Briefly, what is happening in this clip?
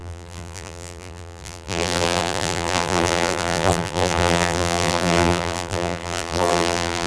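Thin plastic carrier bag crinkling and rustling as it is handled around a plant pot of soil.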